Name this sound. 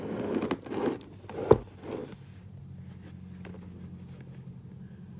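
handling noise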